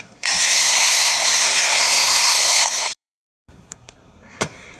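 Cordless drill with a hole cutter running for about two and a half seconds as it bores a cable-entry hole in a plastic isolator enclosure, then stopping. A couple of faint clicks follow near the end.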